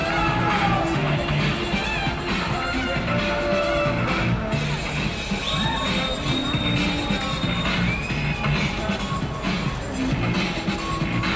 Londres, Royaume-Uni - HipHop
A hip hop dancer in front of National Gallery, London, Zoom H6
UK